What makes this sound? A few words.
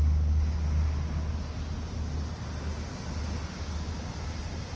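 ambient rumble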